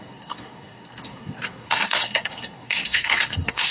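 Typing on a computer keyboard in short, irregular bursts of keystrokes.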